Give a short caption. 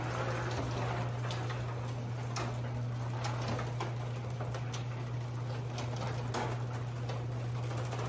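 Electric garage door opener raising a sectional overhead door: a steady motor hum with the rattle and clicks of the door's rollers in their steel tracks, starting abruptly and running evenly.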